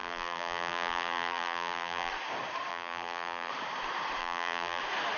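Small waves breaking and washing up over a pebble beach: a steady rushing hiss of surf that swells slightly twice as waves come in.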